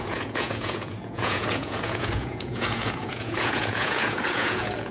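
Plastic courier bag crinkling and rustling in irregular bursts as it is cut open with scissors and handled, a little louder about one and a half seconds in and again around four seconds in.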